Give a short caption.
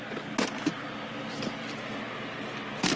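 Plastic clicks and knocks of a VHS cassette and its hard plastic case being handled: about six sharp taps.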